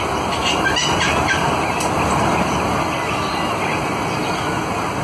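Twenty-eight parrots (Australian ringnecks) feeding, giving a few short, quiet chattering calls close together about half a second in.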